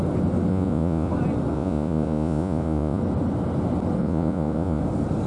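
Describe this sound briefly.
Steady low outdoor rumble with a faint hum running through it, unchanging throughout.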